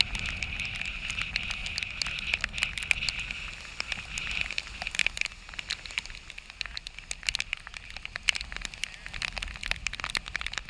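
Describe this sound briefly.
Class 40 sailboat's hull rushing through rough water in storm wind: a steady hiss of water and spray with low wind buffeting on the microphone, and many sharp ticks of rain and spray striking the camera.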